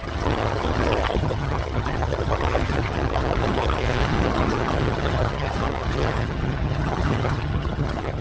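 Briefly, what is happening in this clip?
Steady wind with small waves washing at the reservoir shore.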